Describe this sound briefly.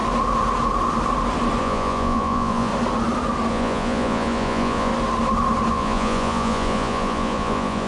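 Electric rack-railway train heard from on board while running. There is a steady rumble and a high whine that wavers slightly in pitch.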